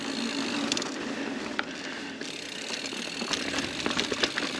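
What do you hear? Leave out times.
Mountain bike rolling along a dirt singletrack: a steady rush of knobby tyres on packed dirt and leaves, with scattered clicks and knocks as the bike rattles over bumps.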